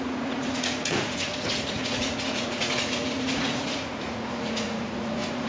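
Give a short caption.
A ball bouncing on a hardwood floor and a dog's claws clicking on the boards as it runs after it.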